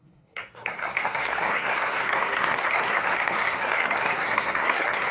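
Audience applause breaking out suddenly about half a second in and building within a second to steady, dense clapping.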